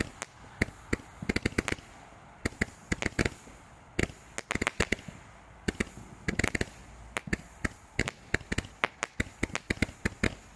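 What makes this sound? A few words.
firework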